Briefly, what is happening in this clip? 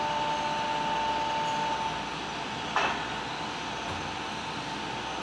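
Steady factory machinery noise.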